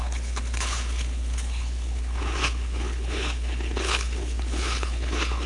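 Freezer frost crunching and crackling in a string of short scrapes as it is dug loose and gathered, over a steady low hum.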